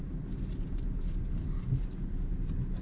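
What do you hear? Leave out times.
Tata Tigor car driving, heard from inside the cabin: a steady low rumble of engine and road noise, with a few faint clicks and rattles.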